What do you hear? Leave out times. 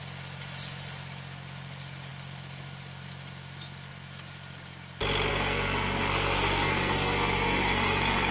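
Small tractor engine running steadily under load, first behind a rotary tiller.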